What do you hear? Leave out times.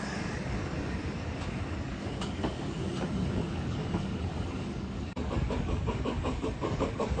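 Steam locomotive LNER A4 No. 4498 running past close by on the adjacent track, a steady heavy rumble of wheels.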